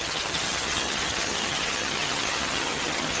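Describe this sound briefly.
Steady hiss and patter of water falling from a cliff-edge waterfall onto a wet stone path.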